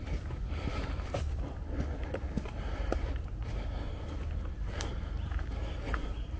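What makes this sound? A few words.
footsteps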